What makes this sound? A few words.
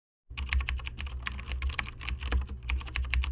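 computer keyboard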